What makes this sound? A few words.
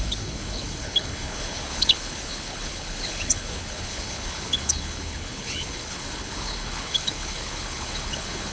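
goldfinch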